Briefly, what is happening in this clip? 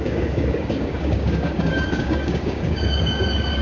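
Metra bi-level commuter train pulling into the station, growing louder: wheels clattering over the rails with a steady low hum.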